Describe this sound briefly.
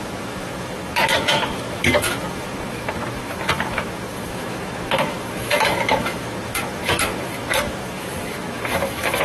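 Small ratcheting wrench clicking and light metal clinks as potentiometer shaft nuts are worked loose from a record player's sheet-metal front panel. The clicks are faint and come in short irregular clusters with quiet gaps between them.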